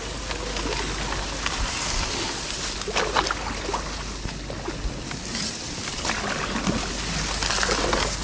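Reed stalks rustling and scraping against an inflatable kayak and its paddle as it is pushed through dense reeds, with paddle strokes in the water; the rustling comes in louder bursts every second or two.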